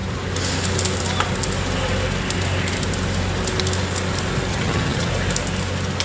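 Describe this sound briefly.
A burning wood-frame house crackling and popping over a steady rushing noise, with the steady low drone of a fire engine's pump running underneath.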